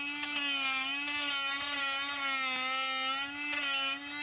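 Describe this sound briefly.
Small Makita chainsaw cutting out a mortise in a pine post, held one-handed.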